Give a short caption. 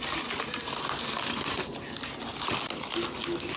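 Cardboard triangles being handled and taped together: crinkling and rustling of cardboard, with strips of tape pulled and torn, in irregular short clicks and scrapes.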